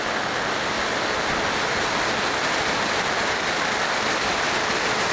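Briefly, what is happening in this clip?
Wind rushing over the onboard camera's microphone on an FPV aircraft in flight.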